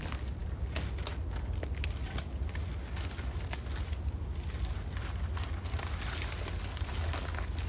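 Dry dead twigs and branches of a fallen conifer snapping and crackling as they are broken off by hand, with brush rustling; the snaps come irregularly throughout.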